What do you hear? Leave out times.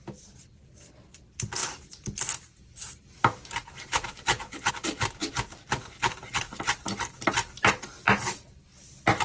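Irregular kitchen handling noises: sharp taps, knocks and rustles of ingredients and utensils being handled, with two louder knocks early on and a quicker run of small clicks later.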